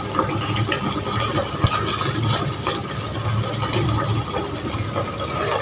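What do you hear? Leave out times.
Thick mutton curry gravy simmering in a pan on a gas burner: a faint, steady hiss with light, scattered pops.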